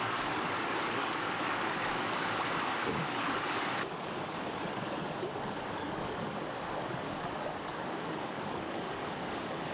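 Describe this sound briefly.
Small mountain stream running over a rocky bed close by, a steady rush of water.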